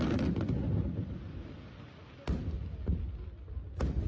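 Aerial fireworks shells bursting: a dense crackling burst in the first second, then three sharp booms, the first about two and a half seconds in and the loudest near the end.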